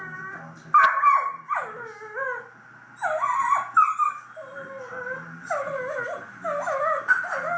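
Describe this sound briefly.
Shetland sheepdog whining and yipping in a long unbroken string of short cries that slide up and down in pitch, with a few drawn-out howl-like wails among them.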